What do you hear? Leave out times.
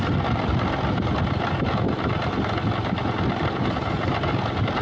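Steady engine and road noise of a moving vehicle, with uneven gusts of low rumble.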